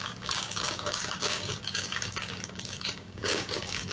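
Plastic snack packaging crinkling and rustling in the hands as a bag is handled and opened, with a run of irregular crackles.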